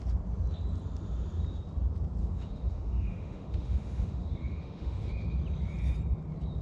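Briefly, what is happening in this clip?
Knife slicing raw meat on a tree-stump chopping block.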